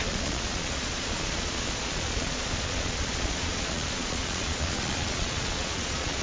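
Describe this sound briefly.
Water rushing steadily through the sluices of a canal lock as the chamber empties, an even, loud roar of flowing water.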